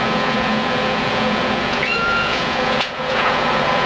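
Elevator car running: a steady mechanical rumble and hum inside the cab, with a brief high tone about one and a half seconds in.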